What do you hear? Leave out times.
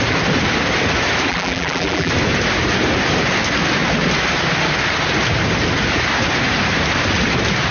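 Steady rain-like rushing noise with low, rolling rumbles that swell and fade, like an ambient rain-and-thunder track.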